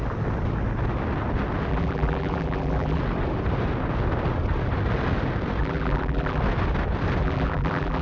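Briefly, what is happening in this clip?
Ride-along noise of a Yamaha Tricity 125 scooter's single-cylinder engine and tyres on the road, with wind buffeting the microphone.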